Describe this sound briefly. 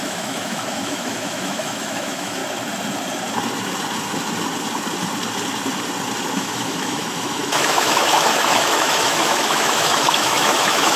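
Running water of a mountain stream trickling and splashing over boulders, heard in several edited takes that change loudness abruptly.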